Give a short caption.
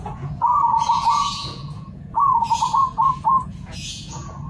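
Zebra doves (perkutut) cooing and answering each other in short phrases of quick, rippling coo notes: five phrases, the last one the longest.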